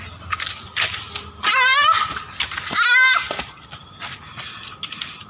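Two loud, wavering bleats a little over a second apart, typical of a goat, with light crunching of dry bamboo leaves underfoot.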